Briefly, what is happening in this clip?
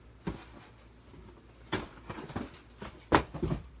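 A cardboard shoebox being handled and opened: a string of knocks and bumps.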